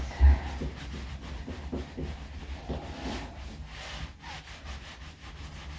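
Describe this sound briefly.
Cotton towel rubbing a wet Yorkshire Terrier's coat dry: faint, scattered scuffing strokes over a low steady hum.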